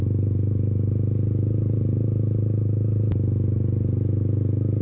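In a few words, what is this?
motorcycle engine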